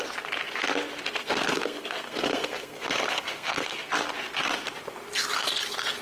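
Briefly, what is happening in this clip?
Biting into and crunching frosted coloured ice balls close to the microphone.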